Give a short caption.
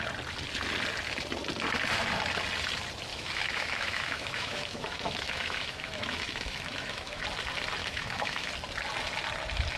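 Water from a hose spraying and splashing over an elephant's head and trunk: a steady hiss of spray with splashing.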